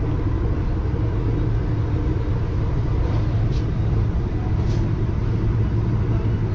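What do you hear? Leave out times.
Steady low rumble inside a carriage of the Vande Bharat Express (Train 18), an electric multiple-unit train, as it runs along the track, with a few faint ticks.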